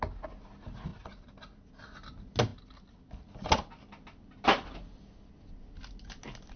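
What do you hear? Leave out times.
A box of trading cards being unwrapped and opened: plastic wrapping torn and crinkled.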